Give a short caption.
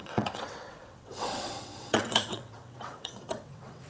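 A few light metal clicks and knocks as the blade and cap iron are set into a Stanley No. 4 hand plane, with soft handling noise between them.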